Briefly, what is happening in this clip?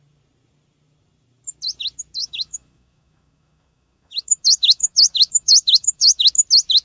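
Cinereous tit (gelatik batu) singing.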